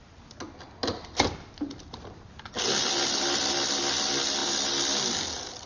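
A few light clicks as a 10 mm socket is fitted onto the battery terminal nut. About three seconds in, a cordless electric ratchet starts and runs steadily for about three seconds, spinning the nut off the negative battery post, then winds down near the end.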